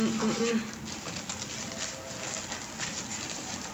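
A woman's voice sounds briefly in the first second. After that comes faint, irregular rustling of fabric ribbon bows being handled and gathered together.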